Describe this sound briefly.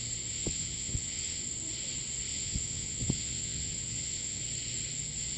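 Steady high trilling of crickets in a nighttime insect chorus.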